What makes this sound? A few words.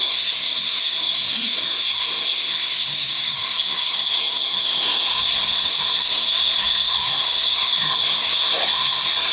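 band saw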